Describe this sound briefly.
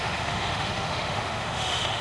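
Heavy diesel engines of Caterpillar articulated dump trucks and a crawler dozer running with a steady low rumble as they work.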